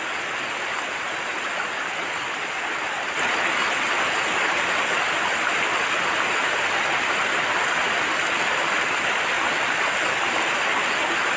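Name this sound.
ambient noise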